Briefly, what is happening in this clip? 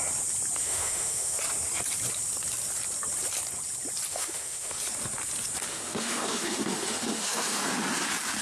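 Footsteps through grass and leaf litter over a steady high hiss.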